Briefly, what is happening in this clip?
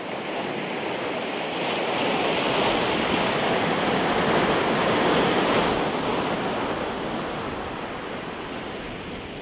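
Pacific Ocean surf breaking and washing up the beach in repeated swells, the rush rising and falling as each wave comes in.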